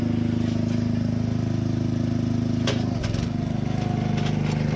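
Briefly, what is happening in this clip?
Ryan Lawnaire IV walk-behind core aerator with its small engine running steadily, with scattered sharp clicks and knocks over the drone.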